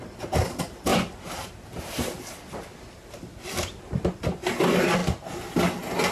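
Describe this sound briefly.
Packing tape on a cardboard box being cut open by hand.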